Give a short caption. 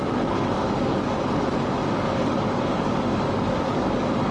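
Cessna 172's engine and propeller heard inside the cabin in flight, a steady drone with rushing air noise.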